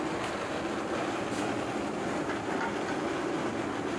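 Steady, even roar of a commercial kitchen's lit gas range burners and background machinery, with a few faint light clicks.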